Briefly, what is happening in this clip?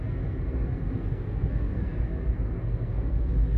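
Road noise inside a moving car.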